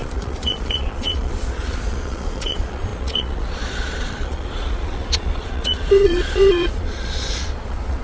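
Dom.ru entrance intercom panel giving a short high beep for each key pressed on its keypad, six presses spaced unevenly over the first six seconds. Just after the last press it plays a short low two-note warble, the panel's signal that the entered code was refused.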